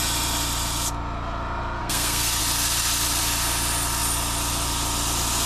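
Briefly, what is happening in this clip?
Airbrush spraying paint at about 20 PSI: a steady hiss of air and paint, broken by several short pauses where the trigger is let off. Under it runs the steady hum of the air compressor.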